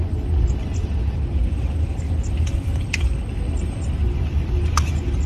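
Steady low rumble with a few sharp snaps, three times, as sweet potato leaf stems are broken off by hand.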